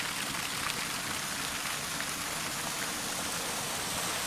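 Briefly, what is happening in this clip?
Steady watery hiss with many small irregular ticks, growing slowly louder.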